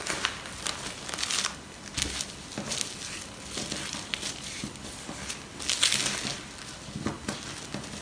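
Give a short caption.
Plastic cling film crinkling and rustling as it is rolled and pressed tight around a log of crumbly sweet mix.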